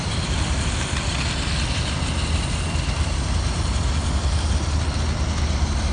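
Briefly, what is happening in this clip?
Steady low rumble of road traffic.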